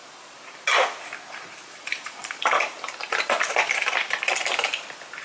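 Handling of a small paper drink carton with a straw: a sharp click about half a second in, then a run of crinkling and light taps, and another click near the end.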